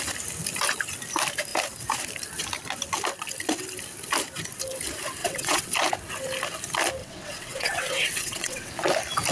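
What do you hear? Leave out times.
Hands squeezing and crumbling wet dirt chunks in a plastic basin of muddy water: squelching, sloshing and splashing, with many sharp little clicks and pops.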